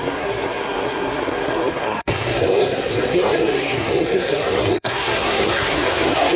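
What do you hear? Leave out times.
Outdoor noise: a steady rumbling hiss with people talking faintly underneath, broken into several short clips that change abruptly at each cut.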